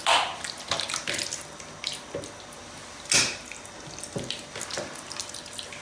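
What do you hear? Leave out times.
Hands squishing marinated chicken pieces and laying them into a glass baking dish: soft wet squelches and drips.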